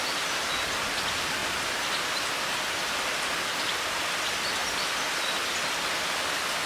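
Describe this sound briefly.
Steady summer rain falling on leafy trees, an even, constant hiss.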